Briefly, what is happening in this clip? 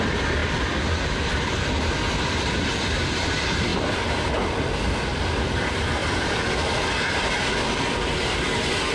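Hunslet 0-6-0 saddle-tank steam locomotive moving slowly, heard from the cab: a steady running rumble of wheels on track.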